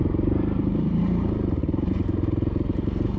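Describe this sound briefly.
Dirt bike engine running under constant throttle changes.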